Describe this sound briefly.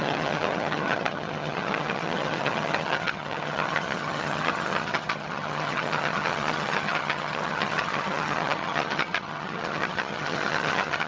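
10¼-inch gauge miniature railway train running steadily, heard from aboard: wheels clattering and rattling over the track with a continuous running rumble.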